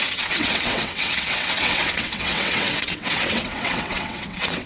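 Small stones clattering and scraping as they are raked and spread out by hand on stony ground: a dense, continuous run of small clinks and rustles.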